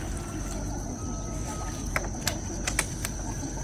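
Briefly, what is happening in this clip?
Water trickling and splashing beside a small boat, with a few sharp knocks, over a steady low rumble.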